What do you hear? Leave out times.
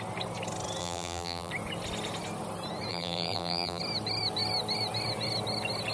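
Wild birds chirping and calling at a marshy pond edge, many short calls throughout.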